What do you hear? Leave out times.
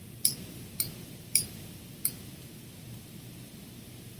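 Computer mouse buttons clicking.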